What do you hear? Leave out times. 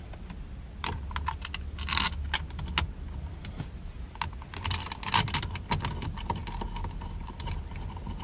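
Light clicks, taps and small metallic rattles from hands fitting parts and wiring on a Works Bell steering wheel hub, with a few sharper clacks.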